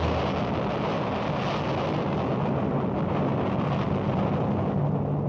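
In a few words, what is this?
guitar amplifier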